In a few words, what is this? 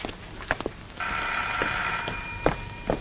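bell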